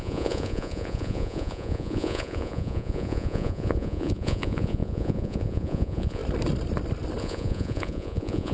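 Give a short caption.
Downhill mountain bike ridden fast down a rough dirt forest trail: tyres on dirt and stones and wind on the microphone make a steady noise, with frequent sharp clicks and rattles from the bike over the rough ground.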